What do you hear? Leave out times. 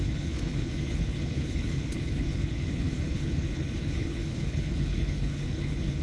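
Steady low rumble inside the cabin of a Boeing airliner taxiing after landing, its jet engines at idle, with a faint steady hum over it.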